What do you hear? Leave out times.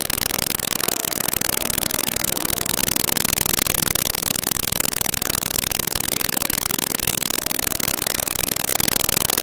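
Steady, loud, even hiss of a badly degraded recording, with no distinct sound standing out of it.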